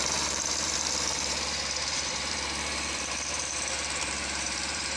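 Milling machine running steadily as its end mill cuts the spiral flight of a steel cone screw for a screw log splitter, with a steady motor hum underneath. The high cutting hiss thins out about two seconds in.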